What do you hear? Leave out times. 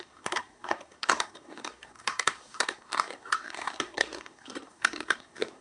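A person biting off and chewing hard lumps of edible chalk and clay.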